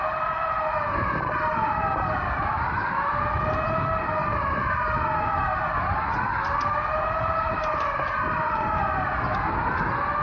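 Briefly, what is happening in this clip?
Several emergency-vehicle sirens wailing at once, their rising and falling tones overlapping out of step, over a low rumble of vehicle noise.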